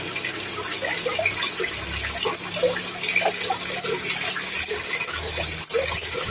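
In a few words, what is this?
magpie-robin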